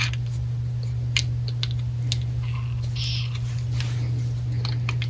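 Scattered small clicks and scrapes of a flathead screwdriver prying at the plastic limiter-cap piece on a Zama carburetor, over a steady low hum.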